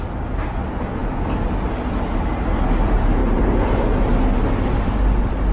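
Electric hair clippers buzzing steadily while shaving a head down to the skin. The buzz gets louder for a couple of seconds in the middle.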